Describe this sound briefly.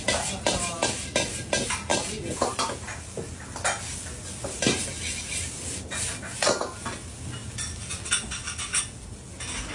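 A metal ladle scraping and knocking against a wok as egg fried rice is stir-fried, with the rice sizzling. The quick clatter is dense for most of the stretch.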